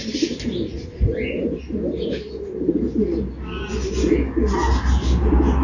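Doves cooing in a low, wavering, repeated run, with a few short higher bird chirps over it and a low rumble building near the end.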